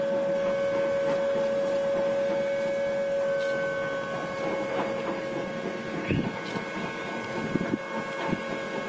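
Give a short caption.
1910 SLM steam rotary snowplow Xrotd 9213 cutting through deep snow: a rushing, crackling wash of thrown snow with scattered knocks, over a steady whining hum.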